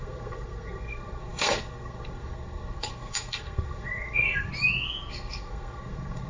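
Air pistol firing a single dart: one sharp crack about one and a half seconds in. A few light clicks follow as the pistol is handled for reloading.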